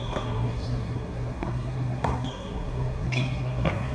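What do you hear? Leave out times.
Tennis balls being struck by rackets and bouncing on the court.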